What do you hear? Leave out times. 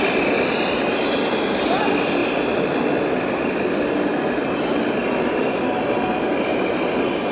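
High whine of the small electric motors and hydraulic pumps of radio-controlled model machines, rising and falling in pitch as they work, over a steady hiss of background noise.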